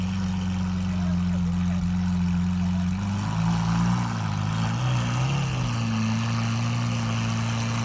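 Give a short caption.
Lamborghini Aventador SVJ's naturally aspirated V12 idling steadily.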